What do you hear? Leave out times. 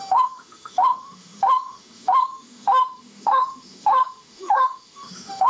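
Barred rail (tikling) calling.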